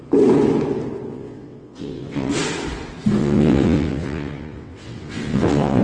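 Kittens play-fighting and scampering on a tiled floor, heard as four dull thumps, each trailing off over a second or so.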